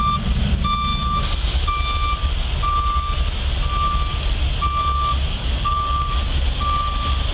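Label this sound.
reversing alarm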